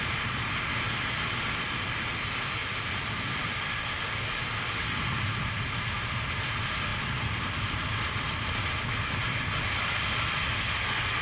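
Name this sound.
wind noise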